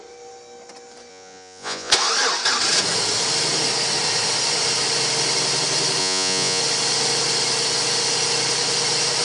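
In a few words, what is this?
truck engine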